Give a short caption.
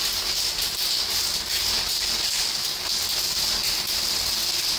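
Steady rainfall, a constant hiss with many individual drops ticking close to the microphone.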